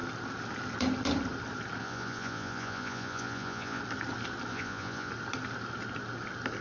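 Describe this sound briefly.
Tomato-based shrimp and okra stew simmering in a pan while a wooden spoon stirs it.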